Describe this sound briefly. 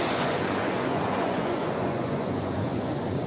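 Engines of a twin-engine turboprop Air Force plane taxiing slowly on the runway, a steady propeller drone with a low hum.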